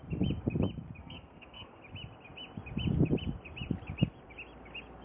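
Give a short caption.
Eurasian oystercatcher piping.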